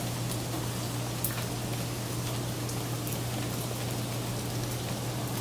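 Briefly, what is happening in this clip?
Rain falling steadily, with scattered sharp drop ticks, over a steady low hum.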